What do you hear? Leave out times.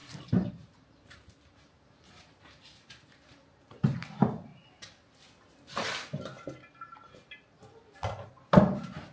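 Water being poured and splashed.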